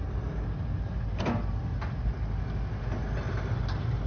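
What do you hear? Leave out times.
Kobelco ED160-7 Blade Runner excavator's diesel engine running steadily while the machine works and swings.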